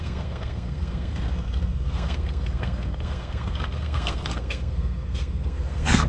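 Light rustles and taps of cardboard cereal boxes being handled over a low steady hum, then a loud scrape about six seconds in as a hand takes hold of the camera.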